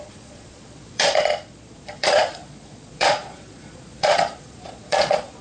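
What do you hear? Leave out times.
Ping pong ball bouncing and knocking on hard surfaces.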